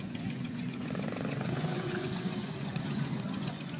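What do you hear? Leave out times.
Many motorcycle engines running as a procession of bikes rolls slowly past.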